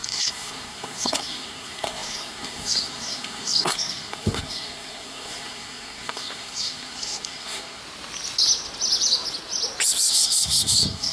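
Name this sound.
bird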